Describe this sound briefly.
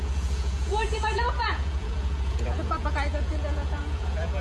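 An engine running steadily nearby, a deep low throb with a fast even pulse, under brief bits of people's voices.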